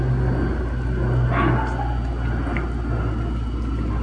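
Ramen soup simmering in a pot on a gas burner, with faint liquid drips and a low steady hum underneath.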